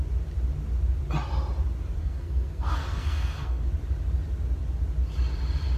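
A man breathing hard through a held forearm plank: three loud, noisy breaths about two seconds apart, over a steady low hum.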